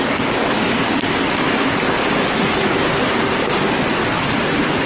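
Steady low hiss of outdoor background noise, with a couple of faint clicks about one and three seconds in.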